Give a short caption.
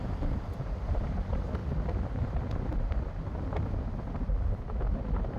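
Road noise of a moving car, with wind buffeting the microphone in uneven gusts.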